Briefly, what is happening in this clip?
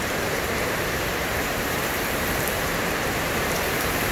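Heavy rain pouring steadily onto a paved courtyard and roofs, a dense, unbroken hiss.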